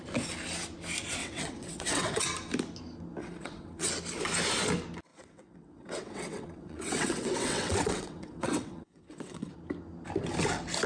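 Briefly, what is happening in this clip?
Unpacking a cardboard box of ceramic bowls: cardboard flaps and dividers scraping, rustling and tearing, with sharp taps and knocks as the bowls are worked loose from the packing.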